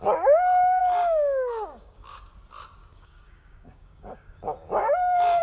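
Red wolf howling twice: each howl is a long call that rises, holds, then slides down in pitch over about two seconds, the second starting about four and a half seconds in. Short, faint sounds come between the two howls.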